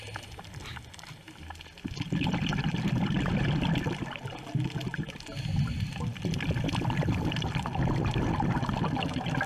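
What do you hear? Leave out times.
Scuba divers' exhaled air bubbling out of their regulators, heard underwater as a low gurgling rumble in uneven pulses.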